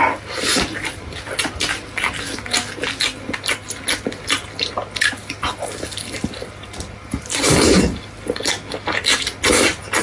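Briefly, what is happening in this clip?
Mouth sounds of eating spicy noodles, picked up by a clip-on microphone: wet chewing and lip smacking in irregular clicks.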